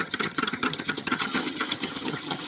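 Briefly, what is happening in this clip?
Several lambs sucking milk from the rubber teats of a plastic bucket feeder: a fast, dense, continuous run of wet sucking clicks.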